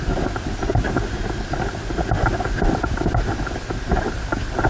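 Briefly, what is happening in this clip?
Handling noise from an action camera being carried low along a path: irregular knocks, clicks and rubbing, some much sharper than others.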